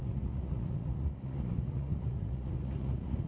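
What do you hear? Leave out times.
Car driving on a city road.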